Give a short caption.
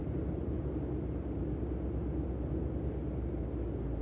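Steady low outdoor rumble of wind and surf.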